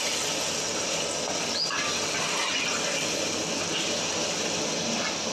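Wooden spatula stirring chopped tomatoes and spices in a pot over a faint wet simmer, with a few soft scrapes, the plainest about one and a half and two and a half seconds in.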